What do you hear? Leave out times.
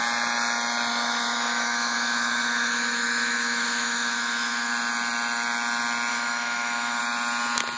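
Nitro-powered RC helicopter with an MD 530 scale body: the glow engine and rotor run with a high, steady whine.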